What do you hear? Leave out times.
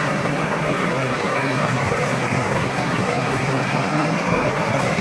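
Simulated diesel truck engine sound from an RC fire tanker truck's sound module, running steadily as the model drives slowly.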